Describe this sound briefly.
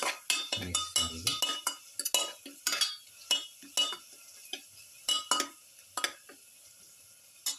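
Perforated stainless-steel spatula knocking and scraping against a metal pot while stirring spice powder into a frying onion-tomato masala.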